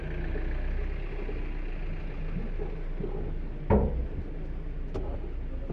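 Steady low rumble of wind and handling noise on a camera carried by someone walking. There is a sharp knock about three and a half seconds in and a couple of lighter knocks near the end.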